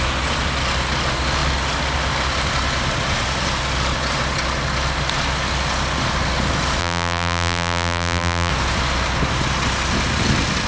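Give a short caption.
Diesel engine of a large articulated four-wheel-drive tractor running steadily, hitched to a reversible plough.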